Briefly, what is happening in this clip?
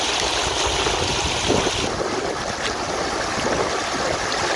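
Shallow river rushing steadily over rocks and small rapids.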